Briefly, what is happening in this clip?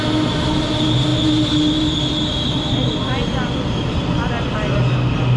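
Taiwan Railways electric commuter train pulling in alongside an underground platform and slowing to a stop.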